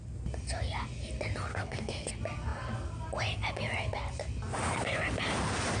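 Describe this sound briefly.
A boy whispering close to the microphone, with small clicks and rustles from his hand on the phone.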